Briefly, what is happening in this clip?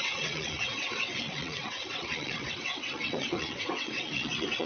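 Metal lathe running while its tool cuts a bevel pinion blank, throwing off stringy chips.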